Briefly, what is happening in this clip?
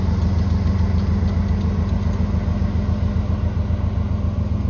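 GE ES44AC (GEVO) diesel locomotive engines working under load as the train starts moving, a loud deep throb with a fast pulse as the lead unit passes close by. Scattered sharp clicks sound over it.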